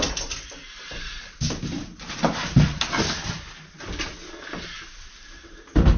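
Cardboard boxes and packaged solar gear being handled: scattered knocks and rustles, then a heavier low thump about five and a half seconds in as a unit is set down on the floor.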